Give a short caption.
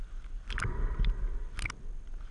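Underwater scuba-dive sound heard through a GoPro Hero 3's waterproof housing worn under a neoprene hood.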